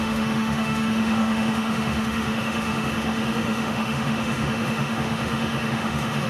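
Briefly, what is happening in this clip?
Electric blender running at one steady speed, blending a drink of tea, castor oil and almond butter: a loud whirring rush over a steady motor hum.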